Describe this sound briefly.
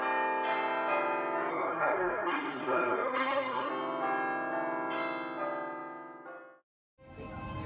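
Several church bells ringing in turn.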